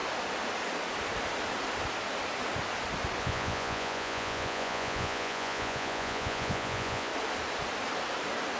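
Steady, even rush of flowing water, with a few brief low bumps of wind on the microphone.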